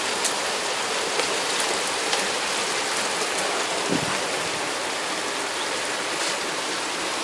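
Steady rain: an even hiss with scattered single drops ticking close by.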